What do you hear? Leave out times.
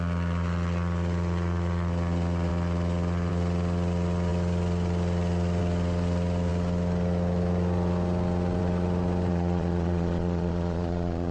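Floatplane's engine and propeller running steadily.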